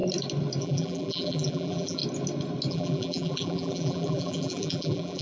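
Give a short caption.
Minced-meat kebab patties sizzling and crackling as they shallow-fry in hot oil in a pan, with a steady low hum underneath.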